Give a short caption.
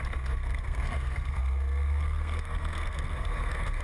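Yamaha TZ250 250cc two-stroke racing engine of a superkart running hard at racing speed, its revs falling and climbing again with the gear changes and corners. Heavy wind rumble on the on-board microphone.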